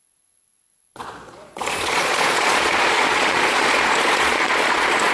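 Audience applauding, cutting in suddenly about a second in and then holding steady.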